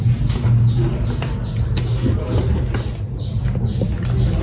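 Birds chirping in the background, a string of short calls that each fall in pitch, over a low steady hum. A single sharp click near the end as the machine's power is switched on.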